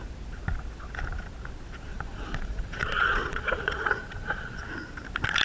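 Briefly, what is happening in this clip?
Handling noise on the microphone of a small underwater camera: fingers and clothing rub and scrape against its case in irregular spells, with scattered sharp clicks and knocks as it is handled with a snap swivel and line attached.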